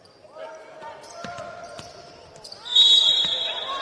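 Basketball dribbled on a hardwood court, with players' voices, then a sharp referee's whistle about three seconds in, held for about a second to stop play.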